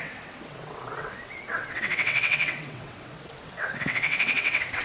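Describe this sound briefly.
A chorus of many frogs croaking at a rock pool.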